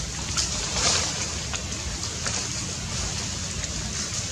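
Outdoor background noise: a steady wind rumble on the microphone under an even hiss, with a few faint ticks.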